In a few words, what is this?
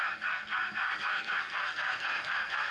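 model locomotive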